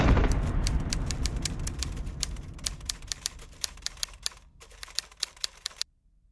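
Typewriter keys striking one by one in an irregular run of several a second, over a low rumble that fades away; the typing stops about six seconds in.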